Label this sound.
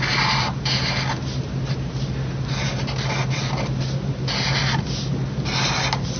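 marker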